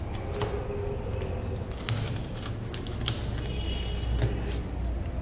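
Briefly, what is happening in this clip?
Hands handling and taping cardboard cutout pieces on a tabletop with clear sticky tape: scattered light clicks and rustles.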